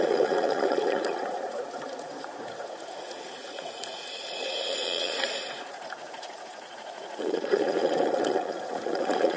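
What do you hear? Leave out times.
Scuba diver breathing through a regulator underwater: a hissing inhale through the regulator.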